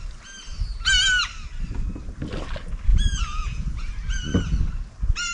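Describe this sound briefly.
A flock of gulls calling over and over: a dozen or more short, arching calls, some overlapping, over a low rumble.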